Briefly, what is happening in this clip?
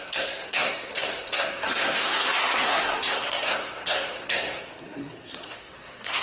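Steel tamping rod being driven down into fresh concrete in the metal cone of a Vee-Bee consistometer, compacting a layer with repeated strokes.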